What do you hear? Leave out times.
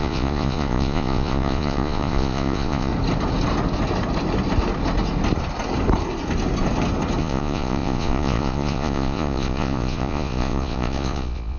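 Belarus MTZ tractor running as it pulls a round baler, with the loud, dense noise of the baler taking in and rolling hay.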